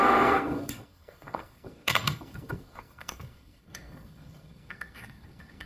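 Metal lathe running with a steady whine, then shut off and stopping within about a second. A sharp metal clank follows about one and a half seconds in, then light metal clinks and knocks as the freshly bored pulley is handled and fitted onto a steel shaft.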